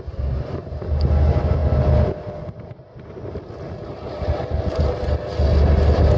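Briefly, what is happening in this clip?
Queensland Rail diesel-electric locomotive 2485H approaching and passing close.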